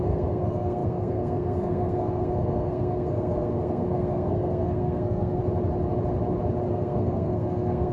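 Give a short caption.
Colormaq LCA12 11.5 kg top-loading washing machine spinning its basket: a steady motor and drum hum with constant tones held throughout.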